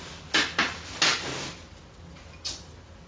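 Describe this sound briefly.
Household items being handled and moved during cleaning.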